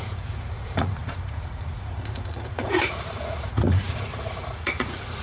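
Scattered light clicks and knocks of a fuel injection control module (FICM) being handled and turned over on a shop rag, about six of them, over a faint steady low hum.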